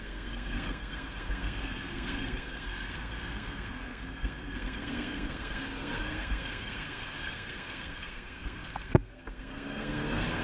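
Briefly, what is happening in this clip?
Dirt bike engine running under load, its pitch rising and falling repeatedly as the throttle is opened and eased off.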